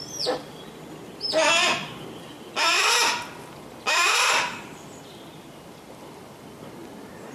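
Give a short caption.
Harris's hawks calling at the nest while the chicks are fed.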